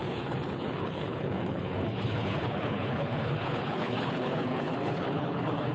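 Dassault Rafale fighter jet flying past with its twin turbofan engines in afterburner: loud, steady jet noise that holds at about the same level throughout.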